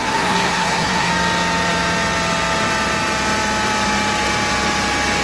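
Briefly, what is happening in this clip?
Kawasaki Z900's inline-four engine breathing through an SC Project full-system exhaust.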